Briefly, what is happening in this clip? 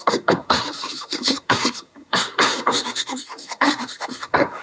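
Chalk writing on a chalkboard: a quick, irregular run of taps and scratching strokes as each letter is written.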